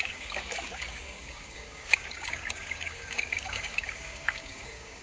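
Water sloshing and trickling in a plastic basin as raw chicken pieces are washed and turned by hand, with small scattered clicks and one sharper knock about two seconds in.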